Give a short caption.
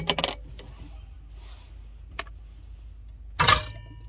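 A red plastic 64-ounce water jug handled over a camp stove: its lid and handle clicking and rattling.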